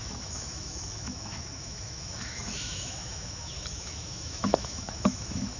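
A steady, high-pitched drone of insects in the forest, with a few soft clicks about four and a half seconds in.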